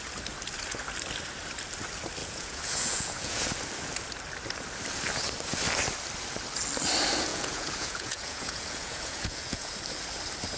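Steady wind buffeting the microphone over choppy water lapping, with a few short knocks and clicks scattered through.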